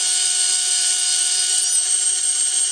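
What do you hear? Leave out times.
Metal clicks, knocks and scrapes of a steel ice-pick shaft being worked in a bench vise and fitted into a lathe chuck.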